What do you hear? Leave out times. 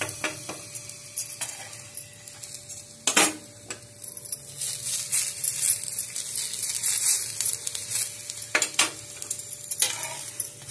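Onion paratha sizzling in ghee on a hot tawa, with a steel spoon clinking and scraping against the pan a few times as it presses the paratha.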